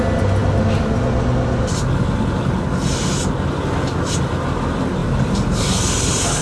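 Boat engine running as a steady low drone under wind and water noise, with two brief bursts of hiss about two and a half and five and a half seconds in.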